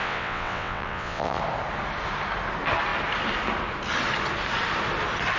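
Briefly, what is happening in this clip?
Ice hockey play on a rink: skates scraping across the ice.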